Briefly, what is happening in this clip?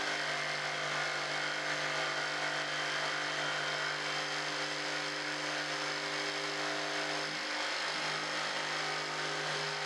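Electric jigsaw running steadily as it trims the cured resin-and-fiberglass edges of a composite layup, the motor's even hum under the noise of the blade cutting.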